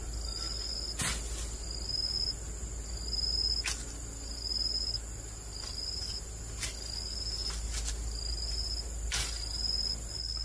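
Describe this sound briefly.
An insect chirping.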